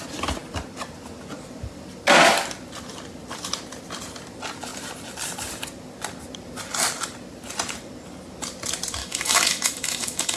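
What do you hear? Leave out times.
Tearing and crinkling of plastic wrap and cardboard as a Panini Select football trading-card mega box is opened and its foil packs are taken out.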